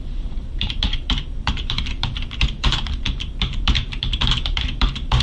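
Typing on a computer keyboard: an irregular, quick run of keystrokes starting about half a second in, with one heavier key hit near the end.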